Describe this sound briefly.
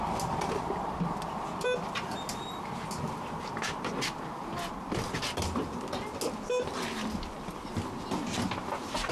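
Inside a city bus while passengers board: background voices with scattered knocks and rattles of luggage and fittings.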